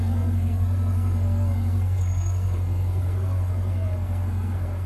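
Twin-turbo V8 of a Ferrari 488 GTB-based 7X Vision GTO idling steadily with a low, even hum.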